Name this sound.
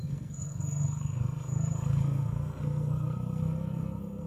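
vehicle engine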